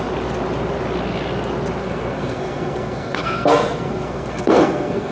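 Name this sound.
catcher's mitt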